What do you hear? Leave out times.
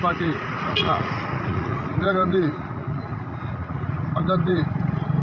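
A man speaking to camera with a motor vehicle engine running on the road behind him.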